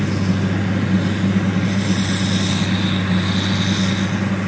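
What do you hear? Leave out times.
Caterpillar 120K motor grader's diesel engine running steadily as the grader pushes soil into a trench with its blade.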